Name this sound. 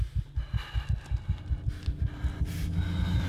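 heartbeat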